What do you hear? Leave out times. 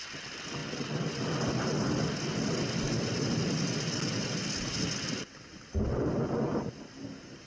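Rain and thunder.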